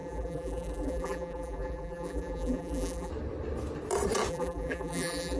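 Steady low background hum, with a short burst of sharp clattering rustles about four seconds in.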